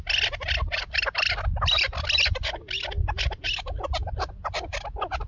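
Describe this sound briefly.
Chukar partridge calling.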